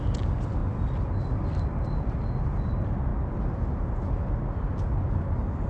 Summit of Bernal Hill, Dawn World Listening Day
Freeways US101 and I-280, left-over 4th of July fireworks in Mission District, California towhee? hummingbird? dark-eyed junco trills and tsits, mockingbird, mourning dove, ships whistle, American kestrel, fire engine sirens, joggers, World LIstening DAy